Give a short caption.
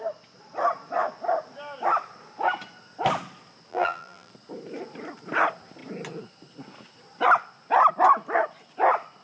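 A dog barking repeatedly in runs of short, sharp barks.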